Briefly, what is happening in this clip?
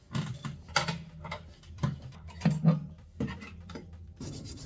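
Rummaging and handling hard objects: a string of clicks and knocks.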